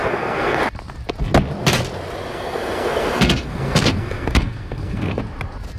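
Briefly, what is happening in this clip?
Chip brand skateboard rolling over skatepark concrete and asphalt: a steady rumble of the wheels broken many times by sharp clacks of tail pops and landings.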